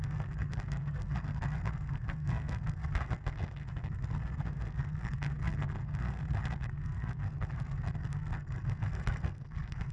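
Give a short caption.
Wind buffeting the microphone of a moving vehicle, a steady low rumble mixed with road noise and a few short knocks from bumps.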